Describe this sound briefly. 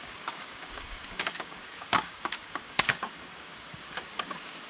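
Machete blade striking and shaving a long wooden pole: an irregular run of sharp knocks and clicks.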